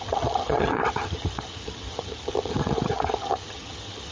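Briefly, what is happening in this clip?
Muffled handling noise picked up by an action camera's built-in microphone: irregular clicks, knocks and rubbing.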